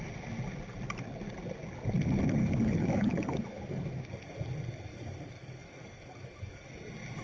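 Underwater sound picked up through a dive camera's housing: a steady hiss, with a louder gurgling burst of scuba exhaust bubbles lasting about a second and a half, starting about one and a half seconds in.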